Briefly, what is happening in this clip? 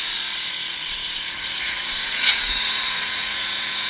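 String trimmer running, its motor pitch sagging and recovering several times as the line cuts into grass and brush.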